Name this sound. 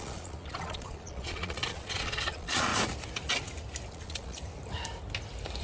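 water splashing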